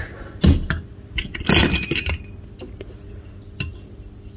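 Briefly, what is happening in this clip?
Metal parts of a rotary hammer being handled and set down during reassembly.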